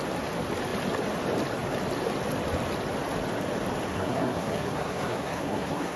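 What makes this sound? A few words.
river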